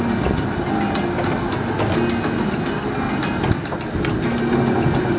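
Miniature train running along its track: a steady rumble and clatter from the wheels and open passenger cars, with many irregular clicks and knocks.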